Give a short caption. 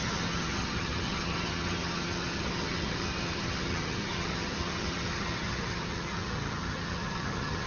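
Truck's diesel engine running at a steady, held speed: a constant drone with a fast low pulse, unchanging in pitch.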